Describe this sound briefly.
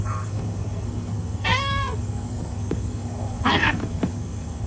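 Domestic cats vocalising.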